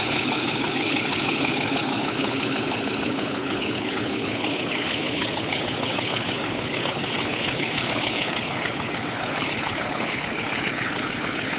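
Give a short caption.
Dongfeng 4 (DF4) diesel-electric locomotive's V16 diesel engine working hard as it hauls a freight train of tank wagons away from a station: a steady, loud engine drone.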